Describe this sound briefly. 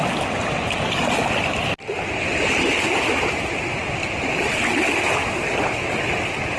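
Steady rushing of a flowing river.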